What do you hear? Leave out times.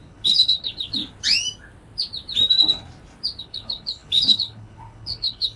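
Caged finches singing: repeated fast trilled phrases and rising whistled notes, one after another.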